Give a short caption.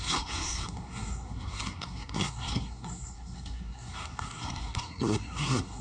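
Machete blade scraping down a dry, spongy, half-rotten stick in faint, irregular strokes, shaving off fine fuzz for fire tinder.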